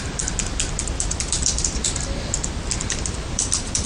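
Typing on a computer keyboard: a quick, uneven run of faint key clicks, with a few louder taps near the end.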